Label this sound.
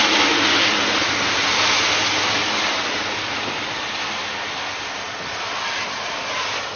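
freight train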